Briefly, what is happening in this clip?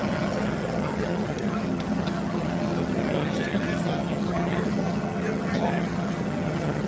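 Indistinct voices of people talking around the microphone, over a steady low hum.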